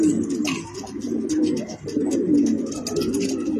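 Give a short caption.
Domestic pigeons cooing over and over, a low rolling coo repeated all through.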